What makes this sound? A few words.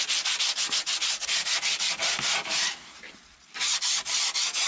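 sander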